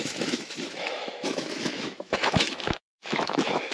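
Footsteps crunching and sliding on loose rock scree while walking downhill with small steps, with a few sharp knocks of stones. The sound cuts out briefly about three seconds in.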